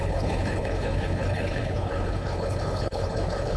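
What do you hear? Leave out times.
Pickup truck engine idling steadily, a low even hum.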